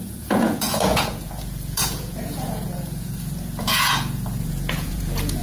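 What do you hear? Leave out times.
Wooden spatula and metal spoon stirring and tossing fried rice in a frying pan: irregular clacks and scrapes against the pan, about a dozen in all.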